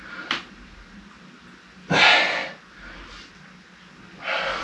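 A man breathing hard from exertion, with three heavy breaths: a short one about half a second in, the loudest about two seconds in, and another near the end.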